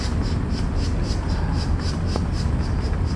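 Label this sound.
insect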